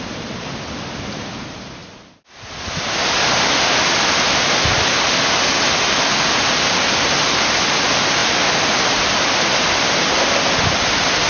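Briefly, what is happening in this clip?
Heavy rain falling steadily, an even hiss, broken by edits.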